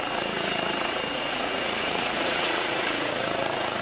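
Eurocopter EC135 air-ambulance helicopter lifting off, its rotor and turbines running at take-off power: a steady, loud rotor noise with a thin high turbine whine over it.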